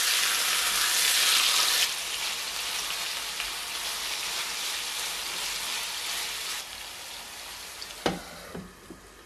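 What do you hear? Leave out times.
Marinated chicken thighs sizzling loudly in hot oil in a nonstick frying pan.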